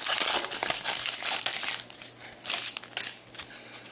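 Trading-card pack wrapper being torn open and crinkled by hand, loud and crackly for about two seconds. Then quieter scattered rustles and clicks follow as the cards are handled.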